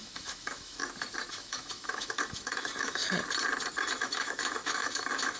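Quick, irregular light metallic ticks and rattles, growing denser about two seconds in, as the flywheel nut of a Briggs & Stratton 6 HP mower engine is spun off the crankshaft threads by hand.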